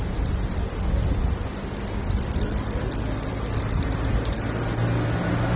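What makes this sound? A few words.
vehicle engine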